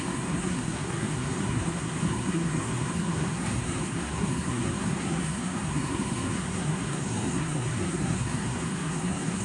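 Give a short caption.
Steady rumble and hum of a forced-air heating and cooling system running, blowing through a ceiling vent.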